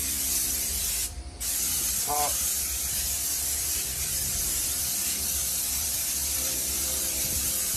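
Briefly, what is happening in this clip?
Aerosol can of Pam canola oil cooking spray hissing in long continuous sprays.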